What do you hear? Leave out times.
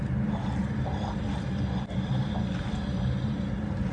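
A steady low mechanical hum, like a fan or motor, is the loudest sound throughout. Faint beneath it are hands mixing and squeezing minced mutton in a bowl.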